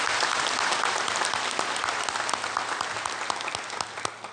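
Audience in a large auditorium applauding, many hands clapping that die away near the end.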